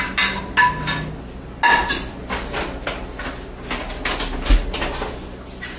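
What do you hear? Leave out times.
Clatter and knocks as a mixer grinder jar is handled and fitted to its base.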